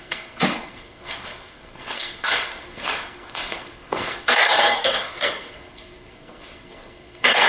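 Metal wrenches clinking and rattling as different sizes are tried on a nut: a string of light clinks and knocks, busier about four and a half seconds in and again near the end.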